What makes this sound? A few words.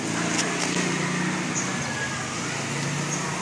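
background noise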